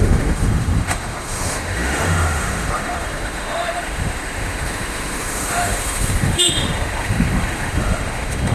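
Road traffic: vehicles running and passing close by, with a low steady rumble throughout. A brief, sharp, high-pitched toot sounds about six and a half seconds in.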